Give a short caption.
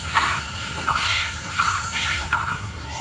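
Hand milking a cow.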